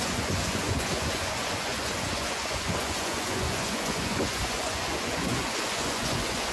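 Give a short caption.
Heavy rain falling steadily, a dense even hiss.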